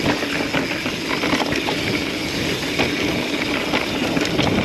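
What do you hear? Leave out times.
Mountain bike riding over rough sandstone and rock: a steady rush of tyre and ride noise with frequent knocks and rattles as the bike goes over ledges and rocks.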